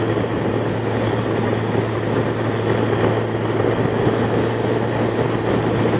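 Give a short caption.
Motorcycle engine running on the move, with road and wind noise.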